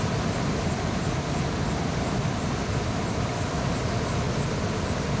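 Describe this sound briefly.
Floodwater rushing across a submerged low-level road bridge.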